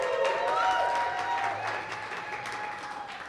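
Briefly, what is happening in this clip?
Audience applauding.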